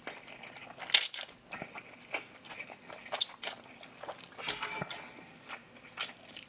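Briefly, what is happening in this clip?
Close-up eating sounds of cold spicy chewy noodles: repeated loud, irregular slurps of noodles and wet chewing, with crunching from the fried topping bits.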